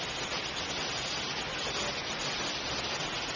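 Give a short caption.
Waterfall: a steady, even rush of water falling into a plunge pool, unchanging throughout.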